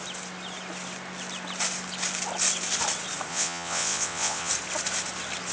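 Hen clucking in low calls, with chicks peeping faintly. From about one and a half seconds in, loud irregular crisp rustling and crackling, typical of the hen scratching through dry grass and leaves.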